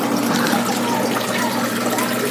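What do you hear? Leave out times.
Aquarium water trickling and splashing, as from a filter outflow, over a steady low hum, with a few light knocks.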